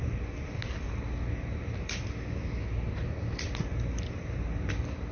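Small hand shears snipping shrub twigs while shaping a topiary: about seven sharp, short snips at irregular intervals, the loudest about two seconds in, over a steady low rumble.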